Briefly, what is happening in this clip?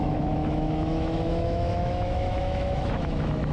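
Ducati S4RS motorcycle's L-twin engine pulling hard at speed.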